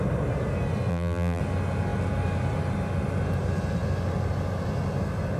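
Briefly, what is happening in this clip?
Hyundai 220 crawler excavator's diesel engine running steadily under working load as the boom and bucket dig into the hillside. A few faint knocks come through it now and then.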